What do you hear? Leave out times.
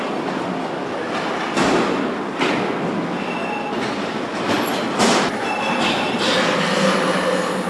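Car assembly-line factory noise.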